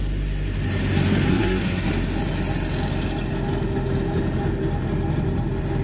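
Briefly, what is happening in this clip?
Engine and road noise of a moving vehicle heard from inside its cabin.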